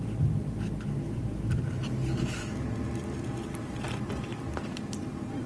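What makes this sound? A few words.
taco shell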